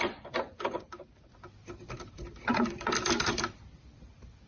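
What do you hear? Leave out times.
Irregular metal clicks and ticks of a 5 mm Allen key working the disc brake caliper bolts loose on an electric scooter.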